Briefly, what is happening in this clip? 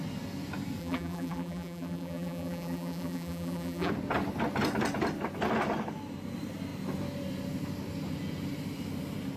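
Tracked excavator's diesel engine running steadily under load as it works its bucket. Several short bursts of clatter.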